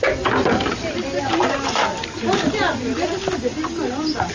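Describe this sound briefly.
Stainless steel compartment food trays clinking and clattering as they are washed and stacked, several sharp metallic knocks.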